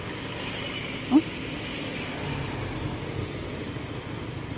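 Steady rumble of road traffic, swelling slightly in the middle, with one short vocal sound about one and a half seconds in.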